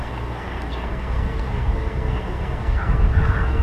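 Wind buffeting the microphone of a chest-mounted camera, a low uneven rumble that grows toward the end, with a few faint bird chirps about three seconds in.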